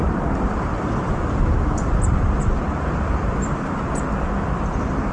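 Steady low rumble of wind on the microphone, with a few faint, short, high-pitched bird calls between about one and a half and four and a half seconds in.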